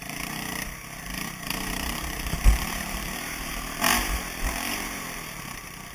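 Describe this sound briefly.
KTM enduro dirt bike engine revving up and down as it is ridden over rough single track, heard from a helmet camera with wind buffeting the microphone. Sharp knocks and clatter from bumps and brush come now and then.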